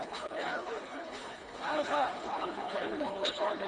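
Indistinct voices of people talking quietly, with a faint click about three and a half seconds in.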